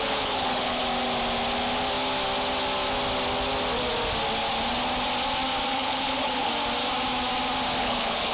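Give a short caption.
250-size racing quadcopter's brushless motors and propellers whining, heard from the onboard camera, their pitch rising and falling as the throttle changes, over a steady rush of prop wash and wind.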